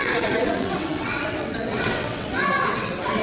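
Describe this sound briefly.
Voices of several people talking and calling out at once, echoing in a large sports hall.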